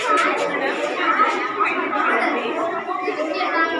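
Schoolchildren chattering, many voices talking over one another with no single clear speaker.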